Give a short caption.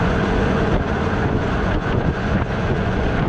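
Motorcycle riding along at a steady pace: engine and road noise holding level without change.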